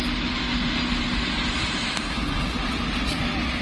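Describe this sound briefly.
Steady vehicle rumble and hiss.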